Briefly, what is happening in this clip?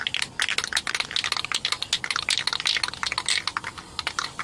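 An aerosol spray paint can being shaken hard, its mixing ball rattling in quick runs of clicks.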